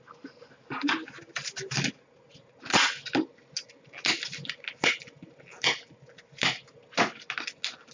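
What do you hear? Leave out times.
Hands handling and opening cardboard trading-card boxes on a glass table.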